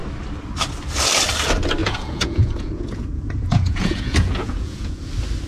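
Scattered light knocks and clicks of things being handled, with a brief hiss about a second in.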